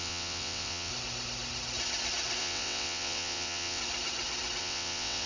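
Drill press motor running steadily while a large bit bores down into a wooden log, with a constant hum and a hissy cutting noise. The sound steps up slightly about two seconds in.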